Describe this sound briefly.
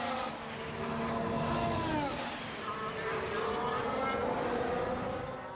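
Formula 1 car's 1.6-litre turbocharged V6 hybrid engine running hard.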